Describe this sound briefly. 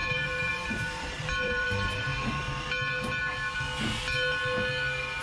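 Black River & Western's coal-fired steam locomotive No. 60 moving close by, with steam hissing.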